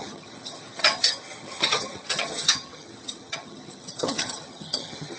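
Irregular sharp taps and clicks, bunched in a few quick runs: a cockatoo's beak and claws knocking on a metal chair base.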